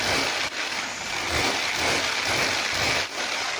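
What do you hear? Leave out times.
Corded hammer drill biting into a concrete wall in repeated bursts, pecking shallow key holes to roughen the smooth, painted surface so cement render will grip before tiling.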